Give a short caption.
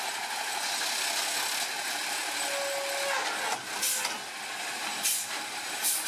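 New Way Mammoth front-loader garbage truck working its lift: engine and hydraulics running steadily as the forks raise a commercial recycling dumpster over the cab, empty it into the hopper and lower it again.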